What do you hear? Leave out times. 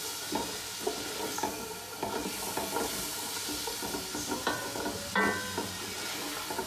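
Chopped onion, garlic, celery and carrots sizzling in olive oil in a soup pot, with a spoon stirring them and knocking against the pot now and then.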